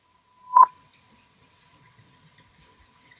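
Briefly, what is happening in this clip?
A brief hum of a man's voice.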